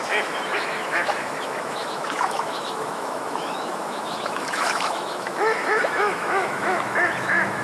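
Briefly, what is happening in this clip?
Small sea waves washing steadily onto a sandy beach.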